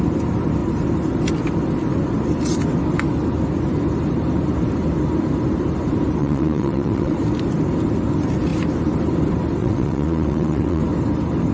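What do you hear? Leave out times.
Steady in-flight cabin noise of an Airbus A321-211 (CFM56 engines): a low, even roar of engines and airflow with a faint steady whine. A few brief rustles of magazine pages being turned sit on top.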